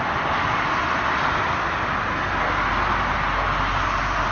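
Steady rain falling, an even hiss without breaks.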